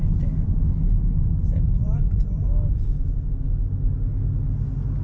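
Dodge Charger Scat Pack's 6.4-litre HEMI V8 running at low revs in slow traffic: a steady, deep rumble heard from inside the cabin.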